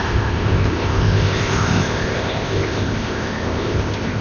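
Motor vehicle running close by in street traffic: a steady low engine drone, with a whine that falls in pitch at the start.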